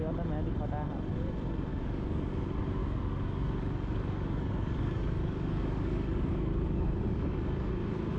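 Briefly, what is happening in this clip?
Motorcycle engine running steadily while riding along a town street, close to the microphone, with road noise.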